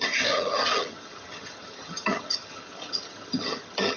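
Wooden spatula stirring soaked basmati rice in a pan: a soft scrape and rustle of grains in the first second, then scattered light taps of the spatula on the pan, the sharpest near the end.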